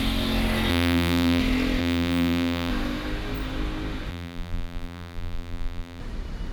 Zhongshan Rd., Xinwu Dist., Taoyuan City - At the corner of the road
At the corner of the road, traffic sound, Primary school students, Building Construction